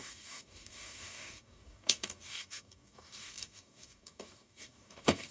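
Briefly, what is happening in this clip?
Fabric rustling and rubbing as a long sewn fabric tube is scrunched and slid along itself to turn it inside out.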